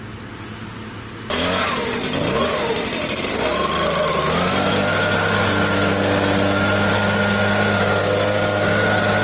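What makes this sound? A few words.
leaf blower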